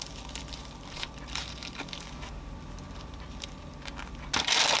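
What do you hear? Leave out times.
Sandwich parchment paper crinkling and rustling in long stretches as it is folded and pressed tightly around a sandwich.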